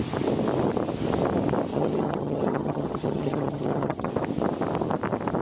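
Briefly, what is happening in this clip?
Wind gusting across the camera's microphone.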